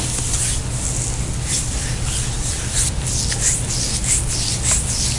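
Oiled hands rubbing and sliding over bare skin of the back and shoulders during a massage: repeated soft swishing strokes, a few a second, over a low steady hum.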